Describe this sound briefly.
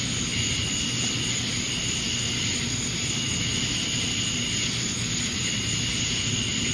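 Steady night-time outdoor background.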